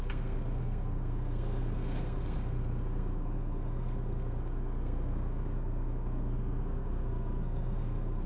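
Fishing boat's diesel engine running steadily: an even, loud, low drone.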